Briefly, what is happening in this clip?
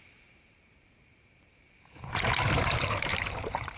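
Small wave washing up the sand right at a camera sitting at the water's edge.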